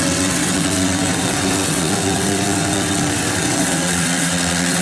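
Several speedway bikes' single-cylinder methanol-fuelled engines running at steady high revs as the riders line up at the start tapes. The tones overlap from more than one engine.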